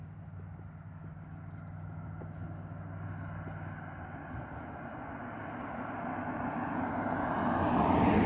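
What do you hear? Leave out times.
Two cars passing on a two-lane road, each one's tyre and engine noise rising to a peak and fading away.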